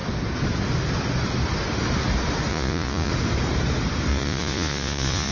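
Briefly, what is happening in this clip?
Ocean waves breaking and washing over coastal rocks, with wind buffeting the microphone as a steady low rumble.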